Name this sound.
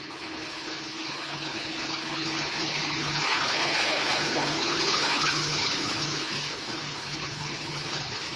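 frying oil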